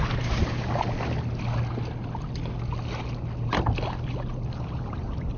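Water splashing and lapping against a kayak hull as it moves, over a steady low hum, with one sharp knock about four seconds in.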